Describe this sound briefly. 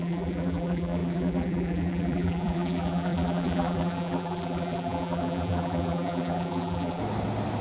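Diesel engine of a Vögele asphalt paver running steadily under paving work.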